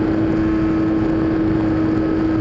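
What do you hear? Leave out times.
Electric motor and propeller of an FPV Raptor model plane, heard through its onboard camera, running at a steady pitched whine over a rush of air.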